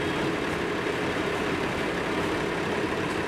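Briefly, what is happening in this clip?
A 1946 St. Louis Car Company PCC streetcar running steadily at street level.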